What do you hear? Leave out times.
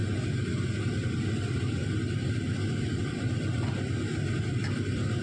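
Steady, loud mechanical drone with hiss, unchanging throughout, like a motor or fan running. A few faint taps sound over it.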